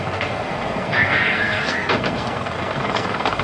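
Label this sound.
background noise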